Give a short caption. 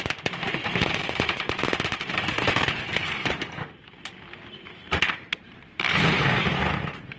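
Corded electric drill driving self-drilling tek screws through a corrugated galvanized iron roof sheet into steel tube purlins.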